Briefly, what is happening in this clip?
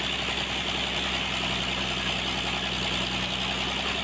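Sawmill machinery running steadily.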